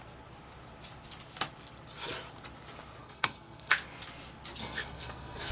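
Scattered light clicks and short rustles of plastic delivery food containers and packaging being handled on a table, with a louder rustle and a couple of low thuds near the end.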